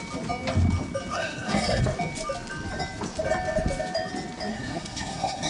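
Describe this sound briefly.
Bells on a flock of grazing goats clinking and jangling throughout.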